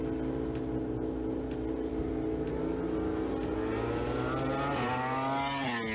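MotoGP race motorcycle approaching at high revs with its engine note climbing, then passing by about five and a half seconds in with a sudden drop in pitch.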